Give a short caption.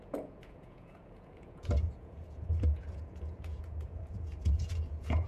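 Split firewood logs being set down and shoved into place on the stone floor of a brick wood-fired oven, heard from inside the oven's dome: several separate knocks of wood on stone.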